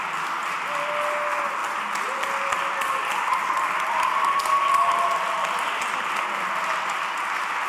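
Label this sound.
audience applause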